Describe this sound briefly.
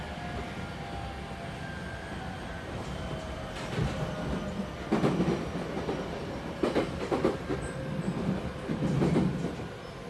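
205 series electric train's Toyo IGBT-VVVF inverter heard from inside the car, its whine falling steadily in pitch as the train brakes to a stop at a station.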